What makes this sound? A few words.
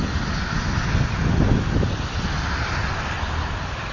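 wind noise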